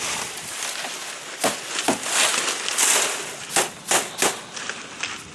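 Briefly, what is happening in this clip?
Palm fronds being nailed onto a wooden roof frame: irregular sharp knocks of hammer blows on nails, over the rustle and crackle of dry palm leaves being handled.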